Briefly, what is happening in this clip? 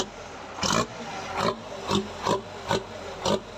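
Truck engine idling through a modified used exhaust that gives a deep, growling 'ngorok' (snoring) note.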